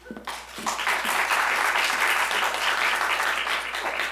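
Audience applauding. The clapping builds about half a second in and dies away near the end.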